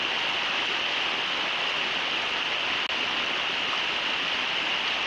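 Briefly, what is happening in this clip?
Steady rush of flowing river water, an even hiss that holds level throughout with no distinct splashes or animal sounds.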